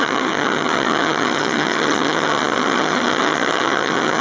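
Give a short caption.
John Deere tractor pulling a Claas Quadrant 3200 large square baler while baling straw: the engine runs steadily under load, with repeated knocks and clatter from the baler's mechanism.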